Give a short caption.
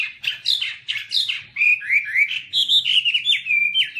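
Chinese hwamei (Garrulax canorus) singing in long runs of fast repeated notes.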